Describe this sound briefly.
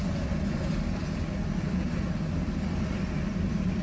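Union Pacific freight train of tank cars and covered hoppers rolling past, a steady low rumble heard from inside a car.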